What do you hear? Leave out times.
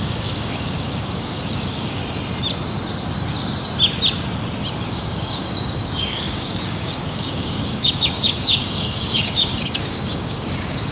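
Small songbirds chirping and twittering: groups of short, high, quick calls and fast trilled runs come and go, over a faint steady hiss.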